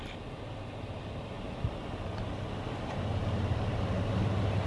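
A low, steady engine hum, growing gradually louder: a motor vehicle running.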